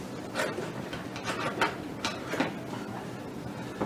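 A scattering of light clicks and taps of small hand tools being picked up and handled on a workbench, mostly in the first half and little after.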